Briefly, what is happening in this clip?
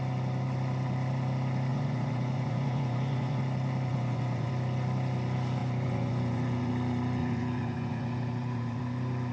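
Lamborghini Aventador's V12 running just after start-up.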